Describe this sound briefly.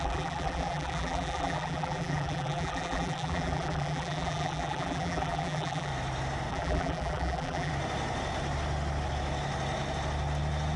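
Semi log truck's diesel engine pulling hard under load as it drags a loaded log trailer with its wheels stuck in a ditch.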